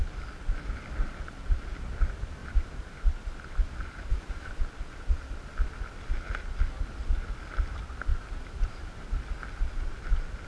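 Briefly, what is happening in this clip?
Irregular low thumps and rumble on an action camera's microphone as a downhill mountain bike rolls slowly over paving, with a faint high ticking.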